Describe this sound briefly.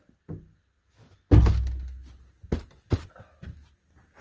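Small metal clicks and rattles of a key and lock being worked at a wooden cabin door.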